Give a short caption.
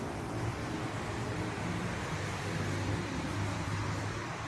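Steady road traffic noise: motor vehicle engines running and tyres on the road, with a low engine hum throughout.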